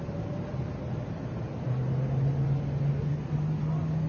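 Steady low rumble and hum of outdoor background noise, with a low drone that gets louder about two seconds in.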